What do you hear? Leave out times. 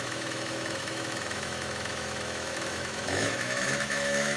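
Small 50cc two-stroke scooter engine running on its first start after a top-end rebuild.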